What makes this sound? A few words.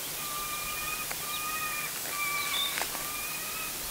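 bird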